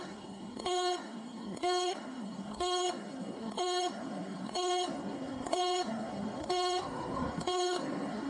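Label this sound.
TIG welder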